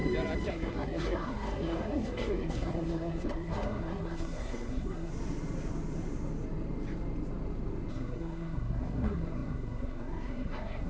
After a schoolday, the train is arriving in Court-St-Etienne station. It's a "Desiro", a new train, running here since a few monthes. Map location is into a no man's land. That's normal. There's a new platform here (finished in mid-2014.
26 September 2014, 16:26